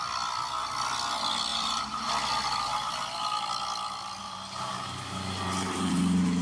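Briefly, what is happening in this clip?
Traffic on a rain-soaked road: tyres hissing through water as motorcycles and a small truck pass.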